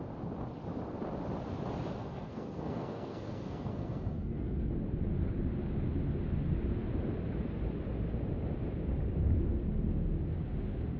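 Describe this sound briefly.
Wind buffeting the microphone over the rush of a boat's churning wake and the open sea, a steady loud roar heaviest in the low end.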